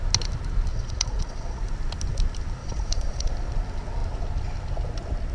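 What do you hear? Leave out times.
Underwater ambience picked up by a submerged camera: a muffled low rumble of moving water with many faint scattered clicks and crackles, broken by a few short, louder gurgling swishes.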